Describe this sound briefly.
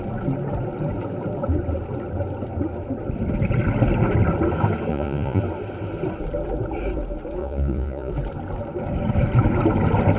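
Scuba regulator breathing heard underwater through a camera housing.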